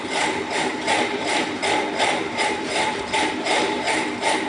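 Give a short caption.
Steady machine noise: a constant hum with a fast, even rattle.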